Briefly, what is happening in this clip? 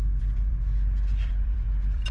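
Black steel gas pipe fittings being handled and threaded together by hand.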